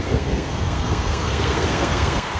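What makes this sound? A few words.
truck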